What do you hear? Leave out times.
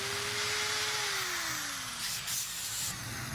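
Handheld electric drill boring into an aluminium carburetor body to drill out an air screw whose head is rounded off.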